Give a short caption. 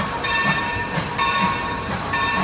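Steam train running slowly out of sight.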